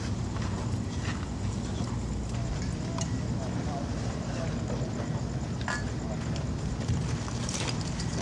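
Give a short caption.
A steady low hum runs under scattered sharp knocks and clatter of people moving about with gear, with faint indistinct voices.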